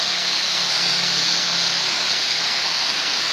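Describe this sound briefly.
Heavy rain pouring down steadily on a road and surrounding roofs and vegetation, a dense, even hiss of falling water.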